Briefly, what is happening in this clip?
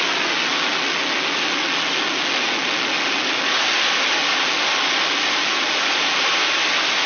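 Jet engine running in afterburner: a steady, loud roar.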